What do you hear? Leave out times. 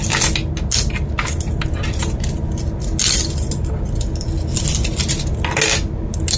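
Hard plastic keyboard parts being handled: irregular clicks and clinks with short rattling scrapes.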